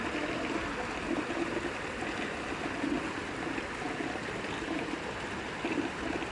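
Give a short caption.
Water running steadily into a concrete trout pond, a continuous pouring and splashing flow.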